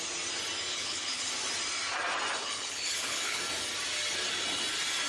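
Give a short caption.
Container flat wagons of a freight train rolling past, their steel wheels making a steady grinding hiss on the rails.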